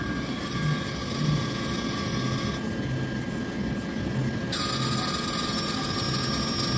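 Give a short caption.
Robotic cotton candy vending machine running, its spinning head and motors making a steady whir with a low hum that pulses on and off.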